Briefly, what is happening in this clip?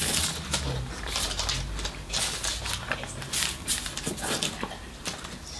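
Brown paper food wrapping crinkling and rustling in short, irregular bursts as a hand picks chips off it.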